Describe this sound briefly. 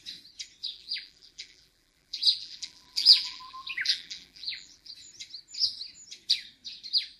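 A dense chorus of small birds chirping rapidly and high.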